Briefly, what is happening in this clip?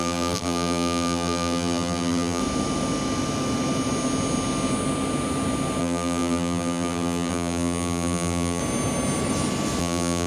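City bus idling at a stop: a steady engine hum with a thin high whine.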